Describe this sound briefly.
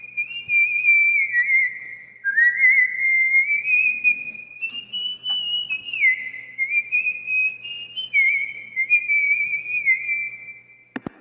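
A person whistling a tune, one note at a time, with slides up and down between notes.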